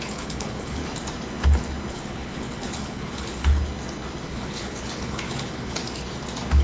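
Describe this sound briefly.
Scattered clicks from a computer keyboard and mouse as they are used, with a few dull low thumps.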